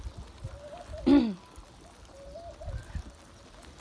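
A flock of Muscovy ducks feeding on scattered grain, with low scuffling and pecking. One short loud call, falling in pitch, comes about a second in.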